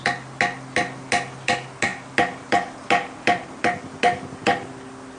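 A wooden baton tapping a Swiss Army knife held on top of a metal tube: about thirteen sharp, evenly spaced knocks, nearly three a second, each with a short metallic ring.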